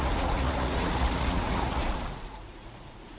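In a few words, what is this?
motorboat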